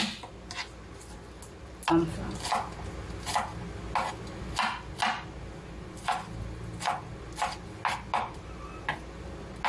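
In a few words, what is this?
kitchen knife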